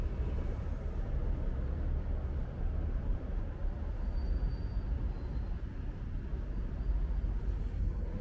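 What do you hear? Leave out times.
City street traffic.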